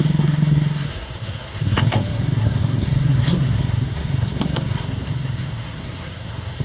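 A low, steady engine hum that swells and fades over several seconds, with a few light clicks of a plastic bottle cap being handled.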